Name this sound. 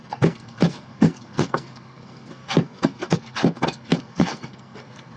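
masonry hammering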